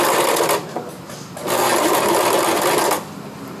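Electric sewing machine stitching in two short runs with a brief pause between, back-tacking to lock the start of an edge-stitched hem. It stops a little before the end.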